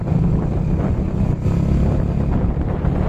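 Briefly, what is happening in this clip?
Motorcycle engine running steadily at road speed, with wind noise on the microphone.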